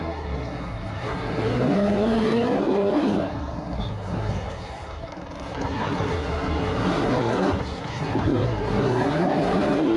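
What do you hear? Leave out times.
Mahindra Bolero SLX's diesel engine revving in repeated surges, its pitch climbing each time and dropping back.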